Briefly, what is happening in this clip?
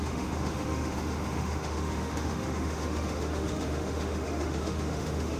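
Tractor diesel engine running steadily at a constant speed, a deep, even drone with no change in pitch or level.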